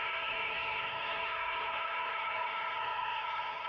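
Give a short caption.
QSI sound decoder in an HO-scale ALCO C420 model locomotive sounding its multi-note diesel air horn with the Doppler effect.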